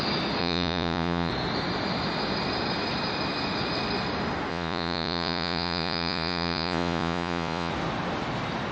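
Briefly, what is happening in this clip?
Train wheels squealing against the rails over the steady rumble of a rolling train.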